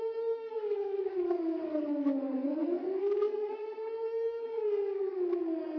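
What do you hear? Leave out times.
Emergency warning siren wailing in a steady cycle: the pitch rises quickly, holds briefly.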